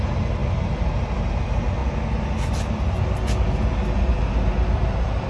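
Truck engine idling, a steady low rumble heard inside the cab, with a few faint light ticks about two and a half seconds in.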